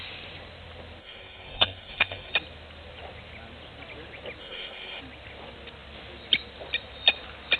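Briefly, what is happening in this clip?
Outdoor bush ambience.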